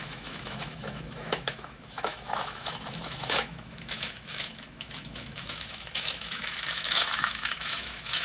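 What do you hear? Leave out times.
Blind-box toy packaging handled and opened by hand.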